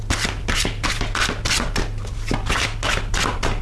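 A deck of tarot cards being shuffled by hand: a run of quick, crisp card slaps at about four or five a second.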